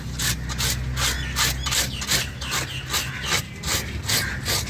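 Knife blade scraping quickly along a large fish's skin to take off the scales, in short strokes about four a second.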